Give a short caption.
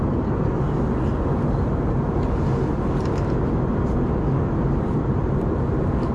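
Steady cabin drone of an Airbus A321neo airliner in descent, heard inside the cabin by the wing: jet engine and airflow noise with a low hum. A few faint clicks and one short squeak sound over it.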